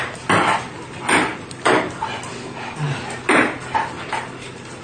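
A table tennis rally: a celluloid ping-pong ball clicking off the paddles and the top of a STIGA Advantage Competition indoor table, about two hits a second at an uneven pace. The rally stops a little after four seconds in.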